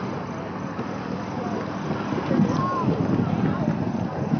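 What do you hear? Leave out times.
Wind buffeting the microphone.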